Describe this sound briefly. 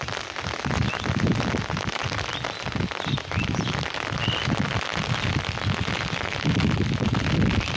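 Wind buffeting an outdoor microphone.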